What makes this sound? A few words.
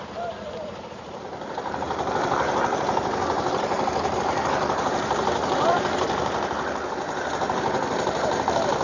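concrete mixer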